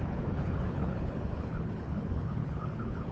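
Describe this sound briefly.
Steady vehicle engine and road noise while travelling through city traffic.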